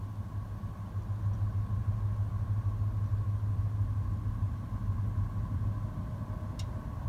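A low, steady engine rumble, with a faint steady tone above it and a single click about six and a half seconds in.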